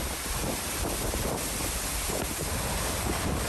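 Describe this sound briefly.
Typhoon wind gusting hard with heavy rain, buffeting the microphone with a steady low rumble and rushing noise.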